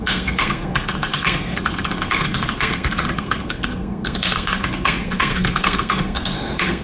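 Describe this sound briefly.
Typing on a computer keyboard.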